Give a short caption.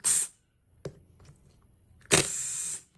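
Cordless drill with a socket extension backing out the cover bolts of a power steering pump. It runs in three short bursts.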